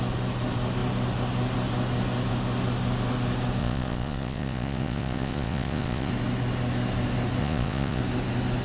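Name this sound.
combine harvester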